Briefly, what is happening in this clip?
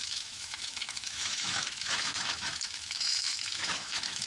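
Chopped cavolo nero (Tuscan black kale) sizzling and crackling in a frying pan, with many small pops.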